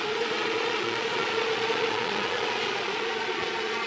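A pack of 600 micro-sprint cars at racing speed, their 600cc motorcycle engines blending into one steady, high-pitched drone.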